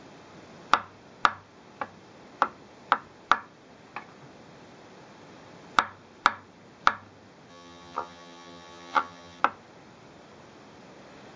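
Chef's knife slicing white mushrooms on a wooden cutting board: about a dozen sharp taps of the blade hitting the board, in uneven runs with a short pause near the middle.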